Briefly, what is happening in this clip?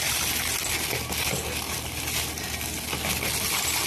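Clear plastic wrapping crinkling and rustling as it is handled, with a few sharp crackles.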